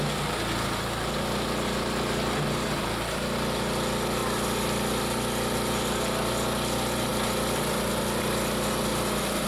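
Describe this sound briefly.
A multi-blade chopper-shredder running steadily with an even machine hum while dry grass is fed in and shredded.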